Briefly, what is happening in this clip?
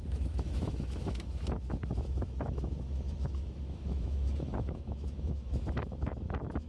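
Wind buffeting the microphone of a camera moving along a dirt road: a deep, steady rumble broken by frequent irregular crackles.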